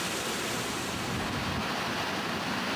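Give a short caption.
Waterfall and whitewater rushing over rock: a steady, loud rush of water.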